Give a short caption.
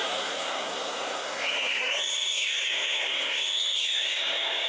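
Spectators' shrill whistles over crowd noise in a pool hall.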